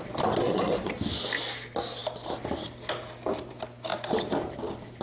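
Latch clips on a ceiling air inlet's bottom lid being worked and snapped into place by hand: a run of irregular clicks, taps and rubbing.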